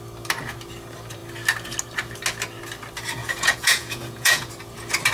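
Hard plastic panels of a Studio Cell Unicron transforming figure being handled and pressed into place: a scattered run of light clicks and taps at irregular intervals, over a steady low hum.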